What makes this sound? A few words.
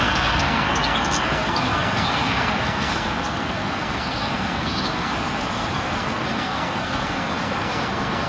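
diesel railcar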